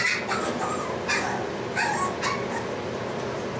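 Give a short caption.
Boston Terrier puppies whimpering and yipping.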